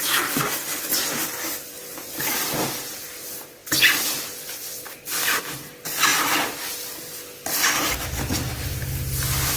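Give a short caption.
Gloved hand stirring and squeezing wet compost mix of soil and chopped plant waste in a plastic bucket: irregular rustling and scraping.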